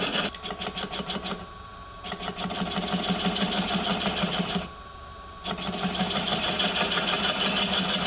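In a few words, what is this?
wood lathe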